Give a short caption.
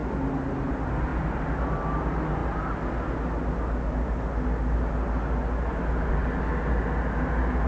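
Steady deep rumble of the erupting Cumbre Vieja volcano, with a faint hum over it.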